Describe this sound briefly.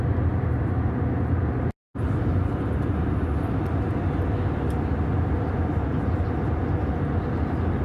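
Steady cabin drone of an Airbus A320neo in flight: engine hum and airflow noise with a strong low rumble.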